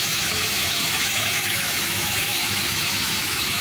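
Potato cubes deep-frying in hot oil in a kadai, a steady even sizzle and bubbling. The potatoes are fried through, crisp outside and soft inside, and ready to be lifted out.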